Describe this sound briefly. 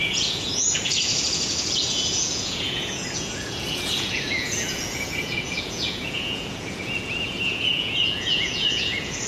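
Many small birds chirping and trilling at once: a dense chorus of short, high chirps over a steady outdoor hum.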